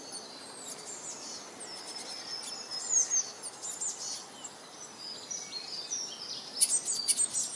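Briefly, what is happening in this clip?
Small songbirds chirping and twittering, many short high calls following one another in quick succession over a steady background hiss.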